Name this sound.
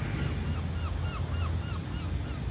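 wind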